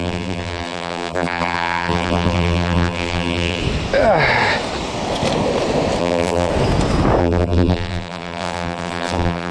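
Wind buffeting the microphone over the steady rush of surf breaking on a rocky shore. A man's short vocal sounds cut in three times, about one and a half, four, and seven seconds in.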